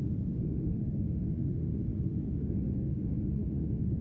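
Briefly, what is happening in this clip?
Steady low rumble inside the cabin of a Boeing 737-500 in its climb after takeoff: the CFM56-3 engines and the rush of air over the fuselage, heard by a window seat over the wing, unchanging throughout.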